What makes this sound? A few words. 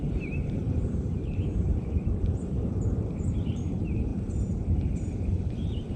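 birds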